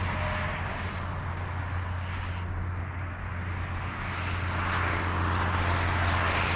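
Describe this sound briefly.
Interstate highway traffic: a steady low drone.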